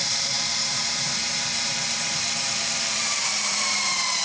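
Small electric screwdriver running steadily, driving a short screw into the back of a picture frame; its whine sags a little in pitch near the end.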